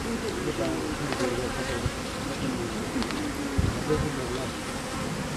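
Many honeybees buzzing around the entrances of wooden hive boxes, a dense hum of overlapping, wavering tones. A brief low thump about three and a half seconds in.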